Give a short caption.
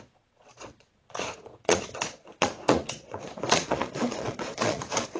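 Plastic and cardboard doll packaging crinkling and crackling with many irregular clicks as it is handled and pulled apart.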